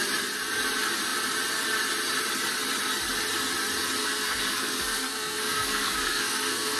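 Countertop blender motor running steadily, churning a full jug of thick papaya punch. It is switched off near the end, and the motor winds down with a falling pitch.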